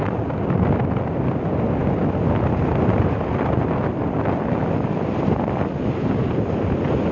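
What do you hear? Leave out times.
Wind rushing over the microphone of a vehicle travelling at speed on a highway, with a steady rush of road and engine noise underneath.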